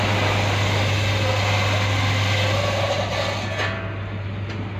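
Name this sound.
engine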